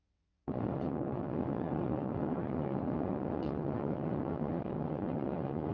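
Steady jet airliner cabin noise in flight, cutting in suddenly about half a second in and holding at an even level.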